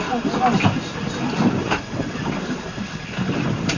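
Steady low rumble of the fishing boat's outboard motors running at idle, with short bits of voice in the first second and a sharp click just before the end.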